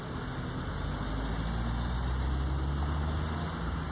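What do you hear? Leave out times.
Road traffic passing close: car engines and a heavy recovery truck towing a bus.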